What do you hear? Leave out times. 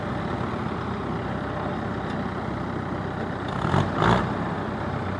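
Diesel engines of a CASE backhoe loader and a tractor running steadily.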